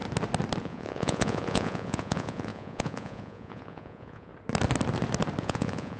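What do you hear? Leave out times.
A fireworks display: many shells bursting in rapid succession, with bangs and crackling.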